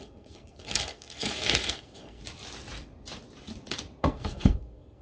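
Rustling and crinkling of a hardcover book and its paper dust jacket being handled and opened, then two knocks a little over four seconds in as the book is set down on a wooden desk.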